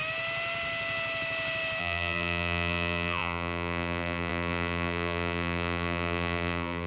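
An air impact wrench runs free for about three and a half seconds, a high whine that rises to speed with a loud air hiss and winds down when released, over a Honda GX160 single-cylinder engine driving a wheelbarrow compressor. About two and a half seconds in, the engine speeds up as the compressor's throttle control responds to the air draw, then drops back to idle near the end. This shows the freshly cleaned check valve and throttle control working as they should.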